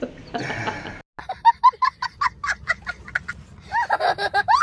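A young child's high-pitched laughter: a quick string of short giggles, then longer squealing laughs near the end, after a short break in the sound about a second in.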